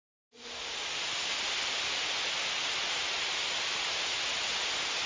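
Nitrogen gas rushing out of a standard ceiling discharge nozzle of an inert-gas fire suppression system. The loud, steady hiss starts abruptly about half a second in. A nozzle like this measures roughly 130 decibels, a level that can affect hard disks.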